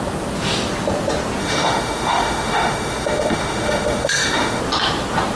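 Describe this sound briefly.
Scattered light taps and clinks of glassware and dishes being handled on a kitchen counter.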